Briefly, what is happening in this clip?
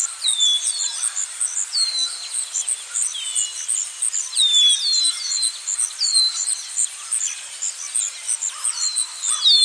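Ambient forest soundscape: a steady, fast-pulsing high insect trill.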